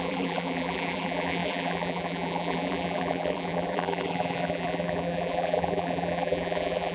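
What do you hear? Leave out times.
Westland Sea King helicopter's rotors and twin turbines running steadily as it hovers low overhead and winches a man beneath it.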